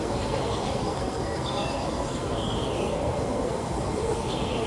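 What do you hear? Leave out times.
Garden birds calling.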